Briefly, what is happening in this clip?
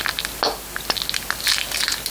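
Plastic piping bag crinkling and crackling in irregular bursts as it is squeezed and crumpled to push out the last of the glossy slime, with sticky clicks from the slime.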